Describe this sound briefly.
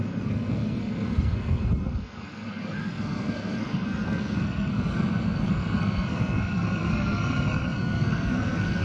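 Motor grader's diesel engine running steadily while grading soil.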